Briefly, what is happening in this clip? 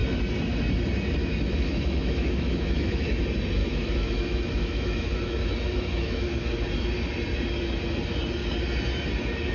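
Freight cars of a CSX mixed manifest train, covered hoppers and open-top gondolas, rolling steadily past, their steel wheels running loud and continuous on the rails.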